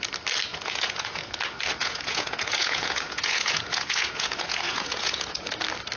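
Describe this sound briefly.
Yu-Gi-Oh! Turbo Pack booster pack wrapper crinkling and being torn at as it is worked open: a dense, uneven run of crackling rustles, the pack being tricky to open.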